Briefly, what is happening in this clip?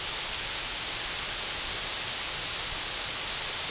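Waterfall: a steady, even hiss of falling water.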